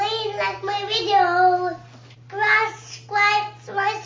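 A young child singing, several held notes with short breaks between them, over a faint steady low hum.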